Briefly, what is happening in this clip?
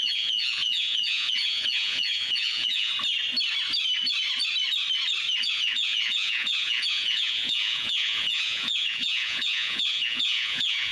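Barred rail calling: a long, fast run of high repeated notes.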